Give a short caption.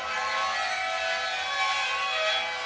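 Squeal from the steel wheels of passing freight cars: several shrill, overlapping tones that waver slowly in pitch, with no break.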